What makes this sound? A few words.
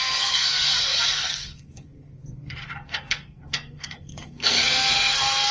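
electric screwdriver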